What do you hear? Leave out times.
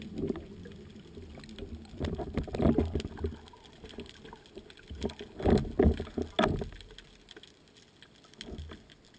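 Underwater sounds of a spearfishing dive.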